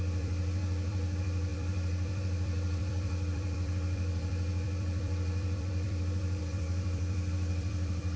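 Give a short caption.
Large natural gas generator engine running steadily under a 200 kW load, a deep, unchanging drone.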